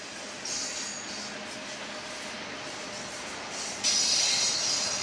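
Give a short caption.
BNSF double-stack intermodal freight train rolling past, a steady rumble and rattle of the container well cars.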